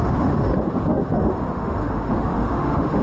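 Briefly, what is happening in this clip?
City-centre street traffic.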